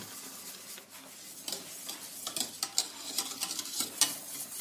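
Stirring a thick egg-yolk, sugar and flour mixture in a stainless-steel bowl, the utensil clicking repeatedly against the metal from about one and a half seconds in, over a steady hiss.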